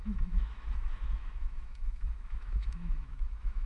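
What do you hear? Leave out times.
Wind buffeting a helmet camera's microphone on a fast mountain-bike descent, a heavy continuous low rumble with the hiss of tyres on a dry dirt trail over it.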